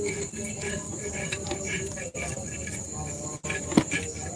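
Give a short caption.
Crickets chirping steadily in the background.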